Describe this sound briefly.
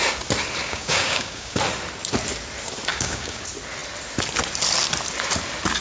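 Irregular footsteps and scuffing on loose rock and soft sand, with scattered small knocks, as someone picks their way down a steep slope.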